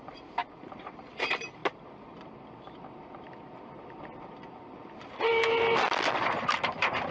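Car horn giving one short blast about five seconds in, over steady road noise with a few sharp clicks. The horn runs straight into a couple of seconds of loud, noisy clatter.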